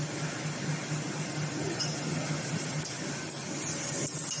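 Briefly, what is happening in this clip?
Chain link fence making machine running: a steady mechanical noise with a constant low drone and a few faint clicks.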